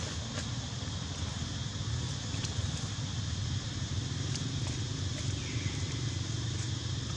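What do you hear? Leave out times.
Steady low outdoor rumble, with a few faint clicks on top.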